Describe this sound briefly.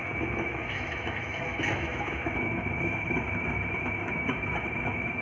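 Electric tabletop wet grinder running steadily, its stone roller grinding soaked green gram, rice, green chillies and ginger into pesarattu batter, with a constant high whine over the grinding noise.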